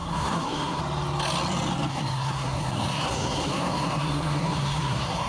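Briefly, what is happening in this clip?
A pair of large outboard motors idling steadily, a low even hum.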